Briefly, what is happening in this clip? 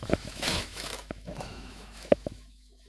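Bubble-wrap plastic packaging and a cardboard box being handled, cut and torn open as a parcel is unpacked: irregular crinkling, rustling and tearing with short clicks.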